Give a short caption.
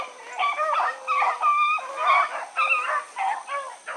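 A pack of rabbit-hunting hounds giving tongue, many dogs baying and yelping at once in a continuous overlapping chorus, the cry of a pack running a rabbit's trail.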